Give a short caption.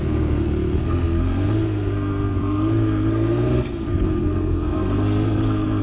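Small Honda four-stroke single-cylinder trail bike engine running close to the microphone, its revs rising and falling as the throttle is worked.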